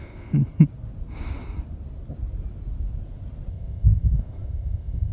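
Outdoor ambience with a steady high insect drone, typical of crickets. Two sharp thumps come just under half a second in, a brief hiss follows, and a low rumble rises in the second half.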